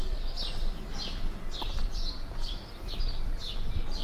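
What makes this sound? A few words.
bird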